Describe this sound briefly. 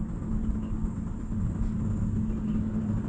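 Cable car gondola running along its haul rope, heard from inside the cabin as a steady low rumble and hum.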